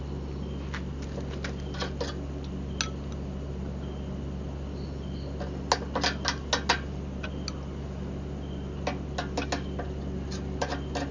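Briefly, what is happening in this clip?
Metal spoon clinking and tapping against a wire grill basket and a glass bowl as masala sauce is spooned onto fish grilling over charcoal.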